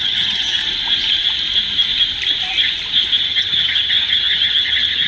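Frog chorus from the rain-flooded field: a steady, high-pitched mass of calls with rapid pulsed trills, typical of frogs calling after the first rains.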